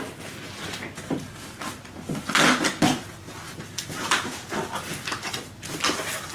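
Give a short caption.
Cardboard boxes being handled on a tabletop: irregular rustling and scraping of cardboard with a few sharp knocks, as a tape-sealed shipping carton is set down and its flaps are pulled open.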